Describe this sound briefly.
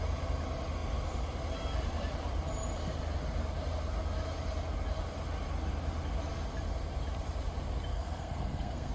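Freight train of tank cars rolling past: a steady low rumble of wheels on rail.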